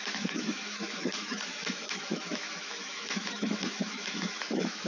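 Computer mouse clicking and scrolling, with about nine sharp, irregularly spaced clicks over a steady low hum.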